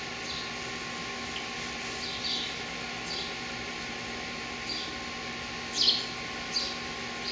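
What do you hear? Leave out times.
House sparrows chirping: about a dozen short chirps at irregular intervals, three of them louder than the rest, over a steady high hiss.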